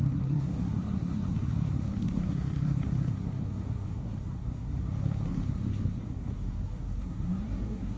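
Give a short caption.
Audi R8 sports car engine running close by with a deep steady note as the car creeps past.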